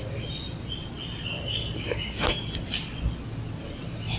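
Chalk writing on a blackboard: high, scratchy squeaks in short strokes that start and stop, with one sharp tap of the chalk against the board about halfway through.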